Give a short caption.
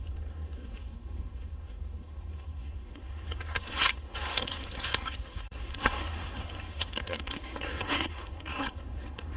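Scattered light scrapes, knocks and rustles of split firewood and camp gear being handled by hand.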